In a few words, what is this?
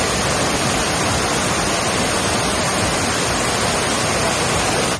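river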